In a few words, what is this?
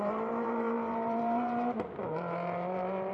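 race car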